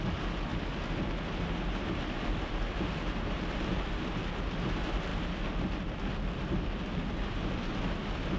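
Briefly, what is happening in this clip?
Heavy thunderstorm rain pelting a moving car, heard from inside through a dashcam: a loud, steady hiss of rain with the low rumble of tyres on the flooded road beneath it.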